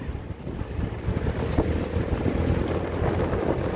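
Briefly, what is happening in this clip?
Street traffic noise.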